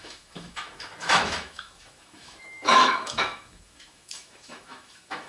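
Scattered household knocks and clatter. The loudest comes about two and a half seconds in, with another about half a second in and several fainter taps later.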